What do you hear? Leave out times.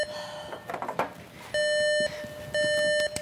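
Fire alarm beeping in the temporal-three evacuation pattern.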